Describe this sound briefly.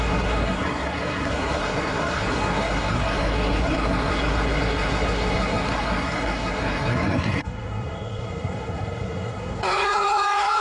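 Heavy diesel trucks pulling out and driving past with engines running.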